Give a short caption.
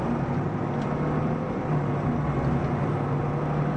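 Running noise of a Mitsubishi Fuso PDG-AA273KAN diesel city bus under way, heard from inside. The engine note steps up and down several times as the bus pulls and eases off, over steady road and drivetrain noise.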